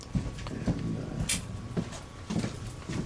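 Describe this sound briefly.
Plastic flex cuffs being handled at a man's wrists: scattered clicks and rustling.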